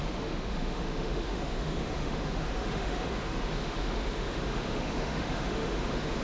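Steady rush of air streaming over a glider's canopy in flight, heard from inside the cockpit, with a low rumble underneath.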